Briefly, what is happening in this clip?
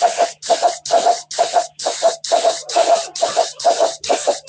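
Spray gun spraying paint.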